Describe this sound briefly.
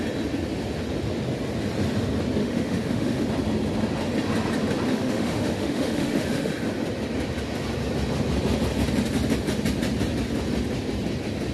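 Freight train rolling steadily past, its string of freight cars rumbling and rattling, with wheels clacking on the rails.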